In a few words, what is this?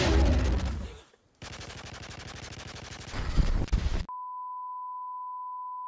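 test tone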